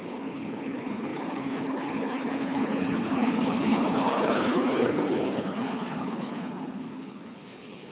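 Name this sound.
vehicle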